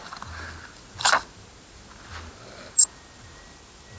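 Handling noise from a camera being moved and set down on the grass: faint rustling with a loud sharp click about a second and a quarter in and a shorter sharp click about three seconds in.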